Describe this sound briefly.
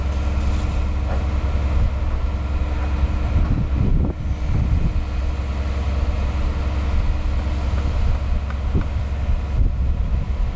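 Mobile crane's diesel engine running steadily during a lift, with a few scattered knocks and clanks.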